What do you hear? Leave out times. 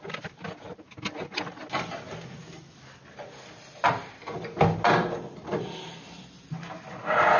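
Handling noise from an opened microwave oven: scattered knocks, clicks and rubbing from its sheet-metal cabinet as it is turned and shifted by hand.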